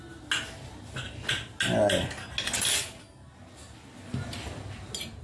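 Kitchen knife clinking and scraping against the plate while slicing a cake: a few sharp clicks, then a louder scrape about two and a half seconds in. A brief voice sound is heard in between.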